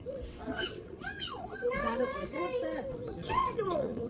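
Young children's voices, talking and calling out in high voices that swoop up and down in pitch.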